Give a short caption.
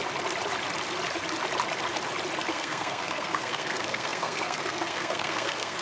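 Steady rush of churning, splashing water below a ferry's deck, without pitch or rhythm.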